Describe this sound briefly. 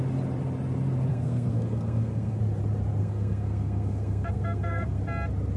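Car driving on a wet road, heard from inside the cabin: a steady low engine and road hum.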